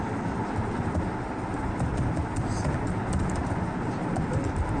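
Computer keyboard being typed on: irregular key clicks over a steady background hiss.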